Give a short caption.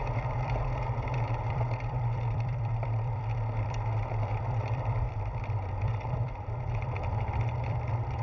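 Wind and road vibration on a handlebar-mounted GoPro Hero 4 while a bicycle rolls along, a loud steady rush with heavy low rumble.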